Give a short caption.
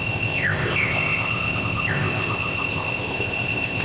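Steady high-pitched drone of insects, several tones held together without a break. Short chirps that fall in pitch come through now and then, in small clusters.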